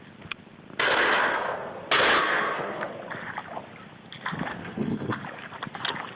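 Two shotgun shots from a double-barrelled shotgun, about a second apart, each sharp and loud with a short fading echo. Afterwards there is irregular rustling and splashing of footsteps through wet marsh grass and shallow water.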